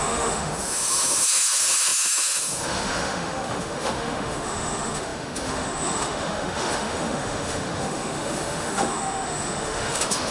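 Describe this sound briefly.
Car assembly-line machinery running steadily.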